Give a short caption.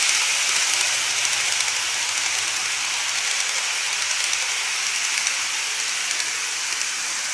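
N-gauge model trains rolling on plastic elevated track.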